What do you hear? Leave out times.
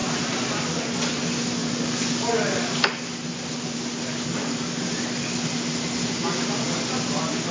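Steady hiss and low hum of room noise, with faint voices in the background and a few short knocks.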